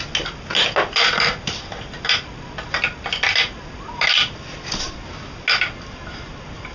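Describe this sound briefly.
Hard PVC plastic parts of a homemade roller bearing being worked and handled.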